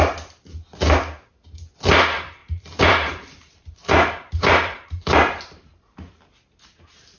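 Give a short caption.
Kitchen knife chopping an onion on a wooden cutting board.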